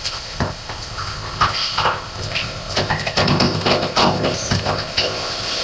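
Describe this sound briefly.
Demolition excavator's engine running steadily as its attachment tears into a structure.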